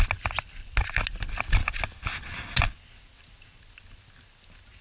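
A rapid, irregular clatter of knocks and bumps for about three seconds, then only a faint steady background hiss.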